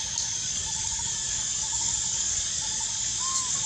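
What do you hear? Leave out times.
Outdoor ambience of insects shrilling steadily at a high pitch, with a faint thin continuous tone beneath.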